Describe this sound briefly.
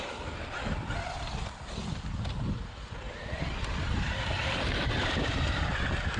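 Traxxas UDR electric RC desert truck driven hard off road: its electric motor whines, rising and falling in pitch with the throttle, over rumbling tyre, ground and wind noise.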